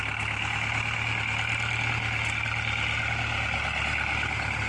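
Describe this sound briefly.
Iseki 6010 tractor's diesel engine running steadily under load while working the field.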